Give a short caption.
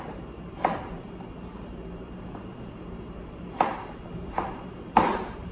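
Kitchen knife chopping potato on a plastic cutting board: about a dozen sharp knocks at an uneven pace, some close together in pairs, with long pauses between the groups.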